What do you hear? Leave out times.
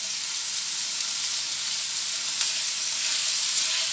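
Shrimp and sliced onions sizzling in hot oil in a wok as they are stir-fried with a spatula. There are a few sharp knocks of the spatula against the pan.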